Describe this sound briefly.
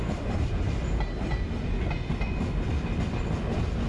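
Train of SBB EuroCity passenger coaches rolling past at low speed, with the steady rumble and rapid clatter of steel wheels on the track.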